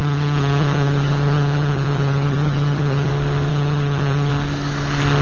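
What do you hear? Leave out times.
ParkZone Radian's Firepower 10 brushless electric motor spinning the propeller, a steady hum heard from a camera on the airframe with rushing air.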